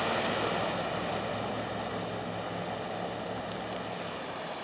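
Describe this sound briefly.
Jeep Cherokee 4x4 engine revving as it drives through a shallow pond, its wheels sending up loud splashing water.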